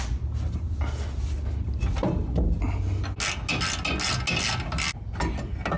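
Ratcheting wrench clicking quickly as the bolts holding the caliper mounting bracket of a pickup's rear disc brake are loosened, with a metallic clink and a short ring near the end.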